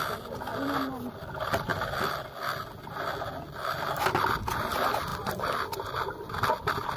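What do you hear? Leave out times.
Bicycle rattling as it rolls over a rough dirt lane.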